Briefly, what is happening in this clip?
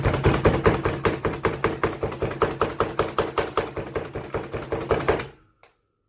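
Slap Chop plunger-style manual food chopper pumped rapidly by hand, chopping chipotle peppers in adobo.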